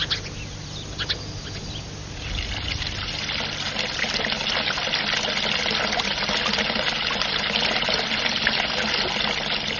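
Water pouring in a steady stream from a fountain spout and splashing into the pool below. It comes in faintly about two and a half seconds in and then runs on evenly.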